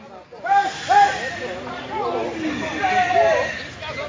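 Several voices calling out over each other in short, rising-and-falling shouts, with a brief hiss about a second in.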